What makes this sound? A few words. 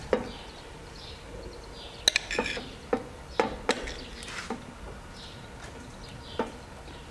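rooster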